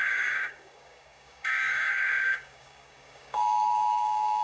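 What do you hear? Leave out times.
Emergency Alert System test played through a TV's speaker.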